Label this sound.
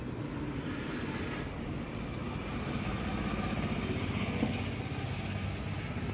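road traffic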